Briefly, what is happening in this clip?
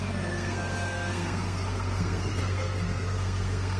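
The intercooled 5.9-litre Cummins turbo diesel inline-six of a 1991 Dodge W250, fitted with a 5-inch stack, idling steadily.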